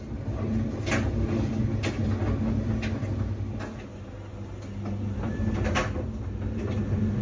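A chef's knife knocking on a plastic cutting board while cutting garlic cloves, single irregular strikes about a second apart, over a steady low hum.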